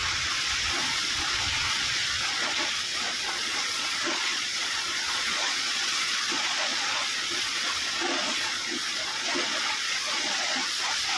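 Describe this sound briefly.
A steady hiss with no clear source.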